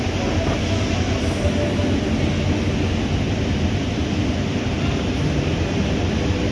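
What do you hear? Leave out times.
Schneider SE-60 escalator running: a steady low drone from the drive and the moving steps, with a few faint clicks.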